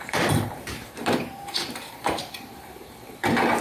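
A few faint, short clicks and taps of plastic parts being handled, as the trigger and spring are worked into a pressure-washer spray gun's plastic housing, with a brief louder rubbing noise near the end.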